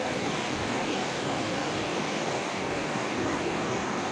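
Steady rushing of a flood-swollen river running fast over rocks, an even, unbroken water noise.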